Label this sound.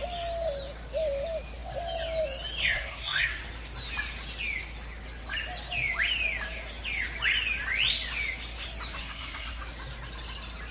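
birds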